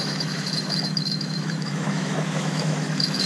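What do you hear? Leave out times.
Steady low hum of a boat engine running in the distance, with soft swells of wind or water noise.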